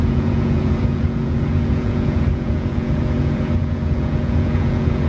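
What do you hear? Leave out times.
Ford Raptor 6.2L V8 engine running steadily.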